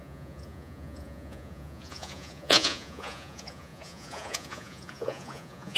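Water splashing and sloshing as a hooked panfish is fought at the surface beside a boat, with two loud sudden bursts, one about three seconds in and one near the end.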